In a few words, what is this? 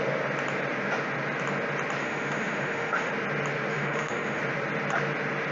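computer mouse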